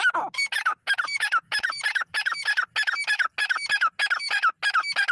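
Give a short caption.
Grey francolin (teetar) calling.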